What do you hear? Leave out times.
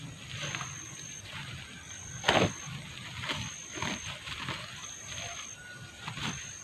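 Plastic sack rustling and leaf litter crackling as taro corms are gathered into the sack.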